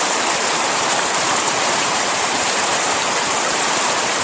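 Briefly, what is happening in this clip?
Small brook rippling and gurgling over rocks and fallen wood, a steady rushing of running water.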